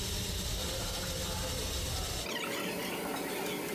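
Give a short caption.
Steady hiss and low hum of machine-shop background noise.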